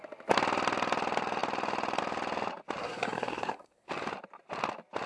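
Airsoft RPK electric gun firing on full auto: one long burst of about two seconds, then a string of shorter bursts with short pauses between them.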